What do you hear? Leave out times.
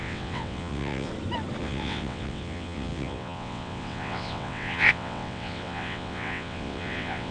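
Waterfowl calling from the water: short runs of rapid honking calls.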